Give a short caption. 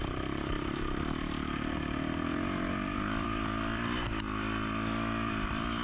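KTM 250 XC-F dirt bike's single-cylinder four-stroke engine running under load on trail, revs rising and falling with throttle and gear changes.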